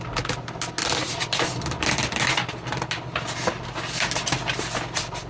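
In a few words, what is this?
paper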